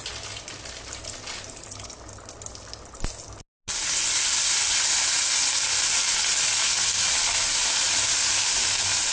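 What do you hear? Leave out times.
Hot oil sizzling in a nonstick frying pan around curry leaves and chilli and turmeric powder, stirred now and then with a steel spatula.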